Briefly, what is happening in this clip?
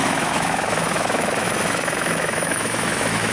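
Military helicopters, mainly CH-146 Griffons, running close by: a steady rotor beat under a high turbine whine.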